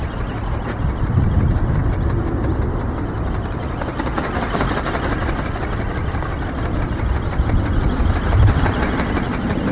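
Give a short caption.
Electric RC ornithopter's geared brushless motor whirring and its wings flapping as it flies overhead, growing louder a few times as it passes near. Wind and rain noise sit under it on the microphone.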